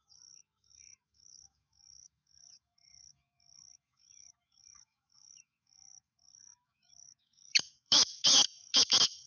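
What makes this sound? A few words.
francolin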